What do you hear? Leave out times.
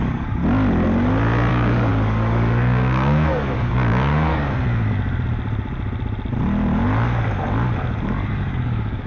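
Off-road trail motorcycle engines revving in repeated bursts, pitch climbing and falling, as the bikes fight for grip in deep mud ruts.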